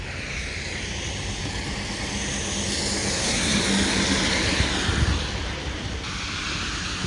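A vehicle passing on a wet, slushy road: the tyre hiss swells over a few seconds, then fades.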